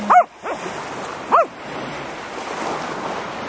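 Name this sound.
surf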